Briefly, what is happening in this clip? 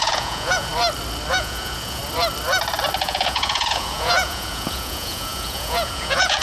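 A flock of sandhill cranes giving their rattling, trumpeting calls.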